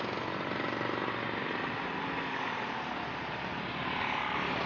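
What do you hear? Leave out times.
Road traffic with motorbikes.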